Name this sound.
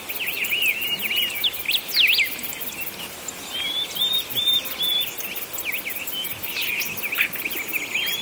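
birds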